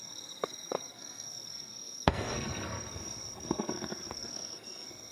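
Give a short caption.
Firework shells bursting overhead.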